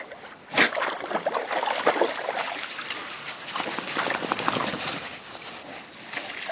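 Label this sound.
dog swimming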